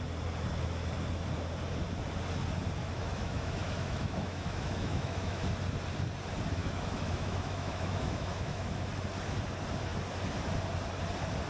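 Wind buffeting an action camera's microphone on a moving vehicle, a loud steady rush heavy in the low end, with road noise from the drive underneath.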